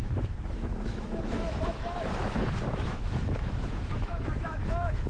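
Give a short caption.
Wind buffeting the action camera's microphone during a fast mountain-bike run down a dirt dual-slalom track, with the bike knocking and rattling over the bumps.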